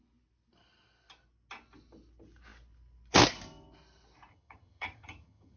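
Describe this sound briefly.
Harbor Freight air hammer with a long chisel bit firing two short bursts against a seized old wheel bearing on a steel spindle.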